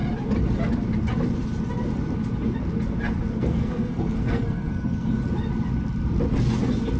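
Diesel railcar running along the line, heard from the cab: a steady low engine and running-gear rumble with wheel-on-rail noise, and a few sharp clicks over it.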